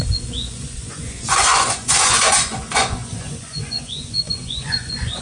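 Porridge boiling in a lidded aluminium saucepan on a wood-burning stove: a burst of lid rattle and spitting steam between about one and two and a half seconds in.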